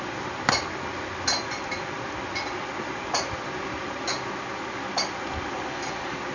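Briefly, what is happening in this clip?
A dozen or so light, sharp clicks and ticks at uneven intervals: a small precision screwdriver and tiny screws tapping against a smartphone's plastic midframe and the repair mat as the screws are picked up and refitted.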